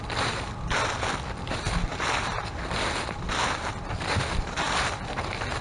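Footsteps crunching through dry fallen leaves, about two steps a second.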